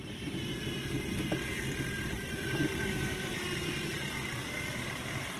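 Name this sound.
vehicle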